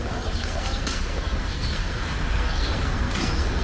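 Outdoor city street ambience: a steady low rumble with faint distant voices and a few light taps.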